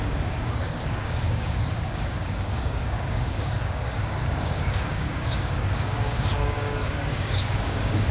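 Steady low drone of a distant Beech C90A King Air's twin turboprop engines running as the aircraft taxis, with faint short high chirps scattered through it.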